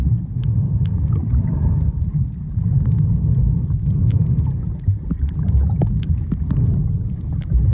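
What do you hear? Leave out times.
Muffled underwater rumble of water moving against a submerged camera.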